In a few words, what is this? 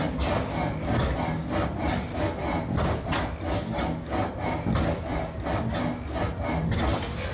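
stationary engine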